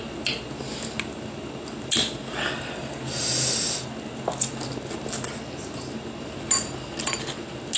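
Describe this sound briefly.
Crab legs being cracked and their shells picked apart by hand, with scattered snaps and clicks of shell, eating sounds, and a few longer crackles.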